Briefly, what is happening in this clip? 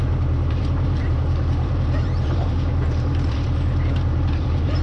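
Tractor diesel engine running steadily as it pulls a cup-belt potato planter, with light clicking and rattling from the planter.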